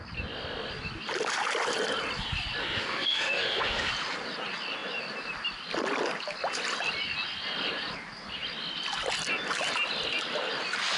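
A hooked fish splashing at the pond surface on a tenkara line, in a few short splashes spread through, over a steady outdoor hiss.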